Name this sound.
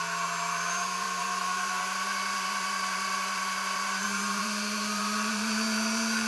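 brushless motor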